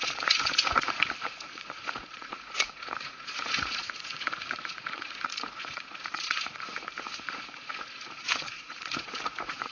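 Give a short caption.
Mountain bike riding slowly over rough forest singletrack: a dense run of clicks and rattles from the bike jolting over roots, with tyres crackling over dry twigs and leaf litter.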